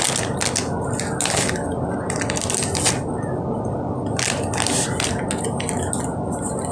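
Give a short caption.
Dry cornstarch being handled and eaten from its paper-lined box.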